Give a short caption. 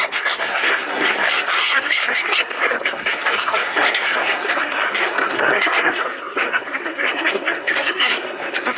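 A dense, continuous din of overlapping calls from a crowd of black-headed gulls, mute swans and ducks squabbling over food at close range, with gulls' wings flapping.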